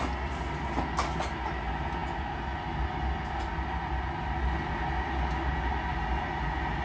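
A few clicks from the control knobs of a 1958 Admiral tube television being turned: a sharp one just after the start and two more about a second in, over a steady low hum.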